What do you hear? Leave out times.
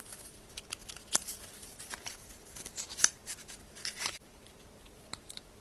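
Cardboard makeup packaging and a plastic eyeshadow palette being handled.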